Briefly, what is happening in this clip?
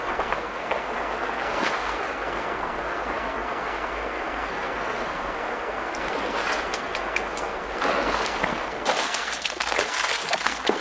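Shallow river water flowing steadily over rocks.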